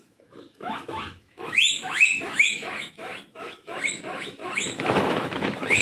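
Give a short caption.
Guinea pigs wheeking.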